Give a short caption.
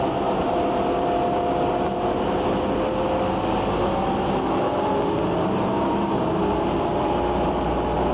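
Inside a 2009 New Flyer DE41LF diesel-electric hybrid bus under way: the Cummins ISL diesel running together with the whine of the Allison EP hybrid drive.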